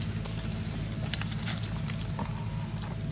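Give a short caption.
A motor running steadily nearby, a low even hum with a faint thin whine above it, with scattered sharp clicks and rustles on top.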